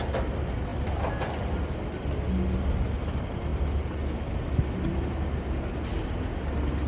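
Steady low rumble of motor vehicles and traffic, with a few brief faint clicks about a second in.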